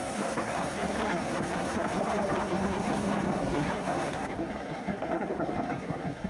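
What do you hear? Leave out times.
1909 Robert Bell steam traction engine running: a steady hiss of steam over a dense, rapid clatter from the working engine.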